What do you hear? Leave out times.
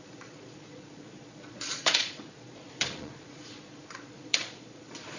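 Scattered small clicks and knocks of a handheld antenna analyzer's plastic case and a small screwdriver being handled as the unit is taken apart.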